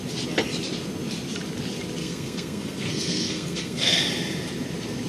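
Passenger train running on the rails, heard from inside the carriage as a steady low rumble, with a sharp click about half a second in and two short hisses a few seconds in.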